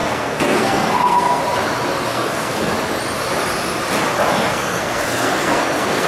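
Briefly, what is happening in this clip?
Electric 2WD short-course RC trucks racing on an indoor dirt track: a steady mix of motor whine and tyres scrabbling on dirt.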